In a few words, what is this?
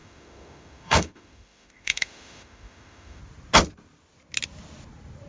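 revolver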